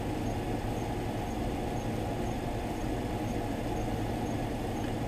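Air conditioner and fan running: a steady rush of moving air over a low hum, with a faint high tick repeating about twice a second.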